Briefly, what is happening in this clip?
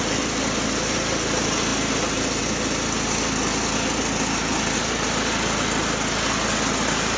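Cub Cadet HDS 2135 lawn tractor's Kohler engine running steadily while it mows, with the PTO-driven deck blades engaged and cutting grass.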